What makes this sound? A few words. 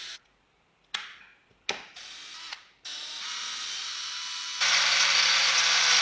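table saw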